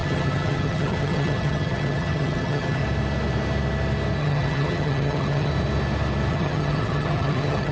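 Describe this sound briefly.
Helicopter in flight: a steady low drone from the rotor and engine, with a steady high whine over it.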